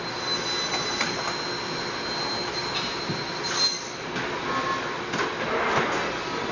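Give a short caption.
Cabinet-factory machinery noise with a steady high whine.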